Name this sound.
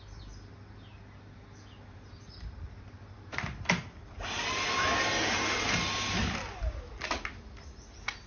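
vacuum cleaner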